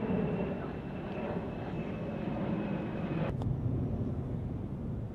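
Steady outdoor rumble of distant engines, with a thin high whine that stops at a sharp click about three and a half seconds in; the lower rumble goes on after it.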